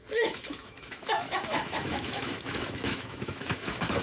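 Wrapping paper on a gift box crinkling and rustling as the present is handled, with a few short laughs early on.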